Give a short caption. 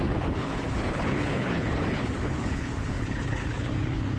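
Motocross dirt bike engine under hard riding, revving up and dropping off over and over as the rider accelerates, shifts and rolls off around the track.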